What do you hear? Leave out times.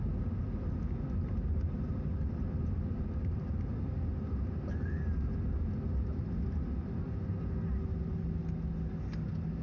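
Cabin noise inside an Airbus A320 rolling out and taxiing after landing: a low rumble of wheels and engines that eases as the aircraft slows.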